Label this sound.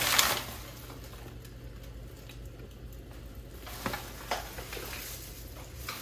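kitchen handling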